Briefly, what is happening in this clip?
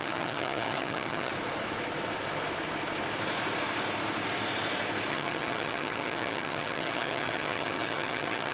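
An engine idling steadily, an even, unchanging drone.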